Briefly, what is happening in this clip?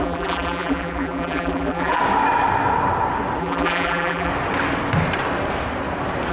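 Ice hockey play on a rink, heard from outside the glass: skates scraping the ice and sharp clacks of sticks and puck over a steady arena hum.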